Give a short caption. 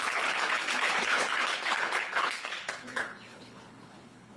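Audience applauding.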